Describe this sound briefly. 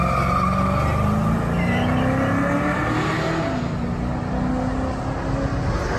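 Two Ford Torino muscle cars launching at full throttle in a drag race. Their engines climb steeply in pitch as they accelerate away.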